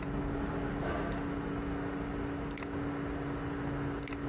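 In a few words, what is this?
mouse click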